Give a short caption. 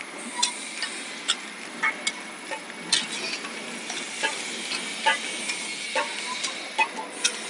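Horizontal flow-wrap (pillow) packing machine running.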